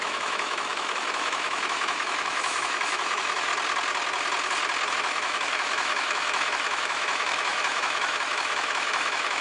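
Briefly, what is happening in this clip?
Steady drone of a vehicle engine idling, even and unbroken, with a few faint clicks.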